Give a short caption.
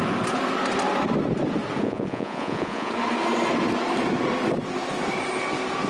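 ICE high-speed train running through the station without stopping.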